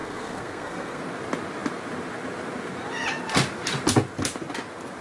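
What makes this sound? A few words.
cat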